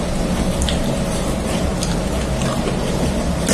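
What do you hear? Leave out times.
Rice being mixed with fish curry by hand on a steel plate and eaten: faint wet squishes and scattered small clicks.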